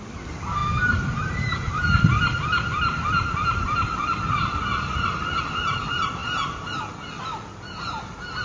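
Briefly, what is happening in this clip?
A flock of geese honking, many calls overlapping.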